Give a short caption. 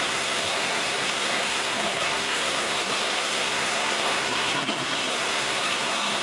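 An electric motor appliance powered through a step-down transformer runs loud and steady with a held whine.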